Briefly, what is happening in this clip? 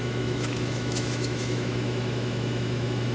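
Steady low electrical hum, even and unchanging.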